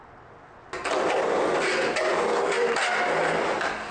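Skateboard wheels rolling and carving inside a large pipe: a loud rumble with clicks that starts abruptly about a second in and dips briefly near the end.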